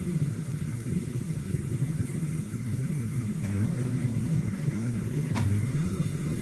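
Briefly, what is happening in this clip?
Steady low rumbling background noise with no speech, broken by a few faint short clicks.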